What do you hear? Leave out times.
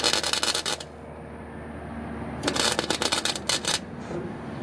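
Flux-core wire-feed welder tack-welding a steel brake caliper bracket onto a truck axle: four bursts of crackling arc.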